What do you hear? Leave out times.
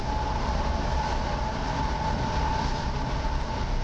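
EN57AKM electric multiple unit running along the line, heard from inside the carriage: a steady rolling rumble with a high whine whose pitch creeps slowly upward.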